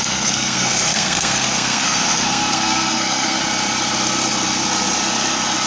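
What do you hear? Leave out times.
Walk-behind brush mower's small petrol engine running steadily as it cuts through grass, with a few sharp ticks along the way.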